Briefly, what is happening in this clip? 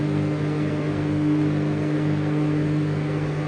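Steady low electrical hum over an even background hiss, with a faint click or two.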